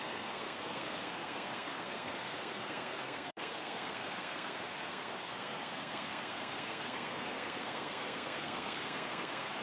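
Whitewater rapid rushing steadily, a loud, even roar of broken water; the sound cuts out for an instant about three and a half seconds in and resumes unchanged.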